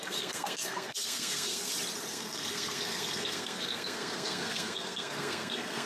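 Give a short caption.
A whole mango deep-frying in a pot of hot oil: a steady sizzle with many small crackling pops.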